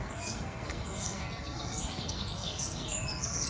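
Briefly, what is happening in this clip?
Common starlings calling.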